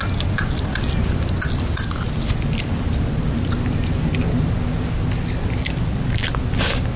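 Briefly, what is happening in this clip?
Shiba Inu puppy gnawing and chewing a beef tendon: sharp crunching bites.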